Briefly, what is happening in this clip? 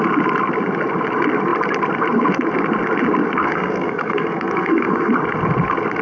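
Muffled underwater ambience picked up by a submerged camera: a steady watery rush with scattered faint crackles and small swells.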